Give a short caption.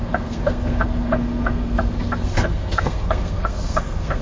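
Scania P410 truck's diesel engine running, heard from inside the cab.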